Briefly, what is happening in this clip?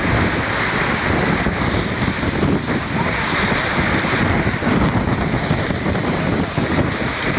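Wind rushing over the microphone with the wash of the sea, aboard a wooden sailing schooner.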